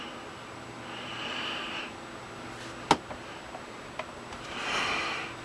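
A man breathing out heavily twice, each breath about a second long, with a single sharp click about three seconds in. A steady low hum runs underneath.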